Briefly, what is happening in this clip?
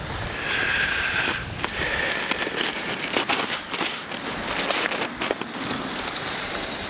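Drifting slush and pancake ice floes on the Vistula grinding and rubbing against each other as they flow: a continuous hissing rustle.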